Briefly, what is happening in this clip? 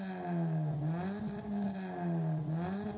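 Toyota Agya 1.2's four-cylinder engine revved over and over through a racing exhaust whose resonator has been replaced by a straight pipe, ending in an HKS muffler.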